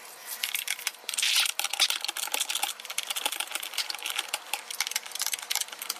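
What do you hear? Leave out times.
Hand tools clicking and clinking as the bolts of a mini bike's plastic torque converter cover are fitted and tightened, with the rapid clicking of a socket ratchet.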